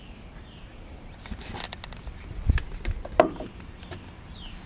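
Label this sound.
liquid pouring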